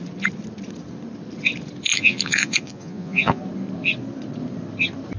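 A run of light clicks and taps as the small brass and plastic parts of an oil lighter are handled and fitted together, with one louder sharp click a little under three and a half seconds in.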